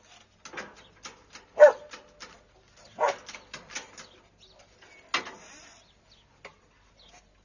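A dog barking twice, short sharp barks, with scattered light clicks and a sharp knock about five seconds in.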